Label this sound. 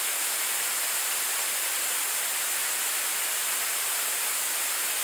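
rocket engine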